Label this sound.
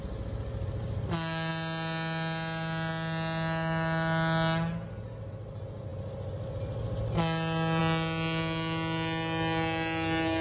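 train horn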